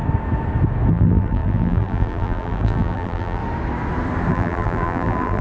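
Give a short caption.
Airbus A380's four turbofan engines at takeoff power during the takeoff roll.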